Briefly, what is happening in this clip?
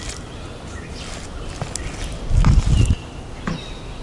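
A spoon folding thick, mayonnaise-dressed Olivier salad in a large metal bowl: wet squelching and soft thuds with a few light scrapes and taps.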